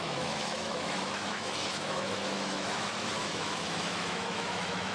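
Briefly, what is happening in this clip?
Several racing trucks' diesel engines running hard as a pack drives along the track, a loud steady engine note over a broad rushing noise.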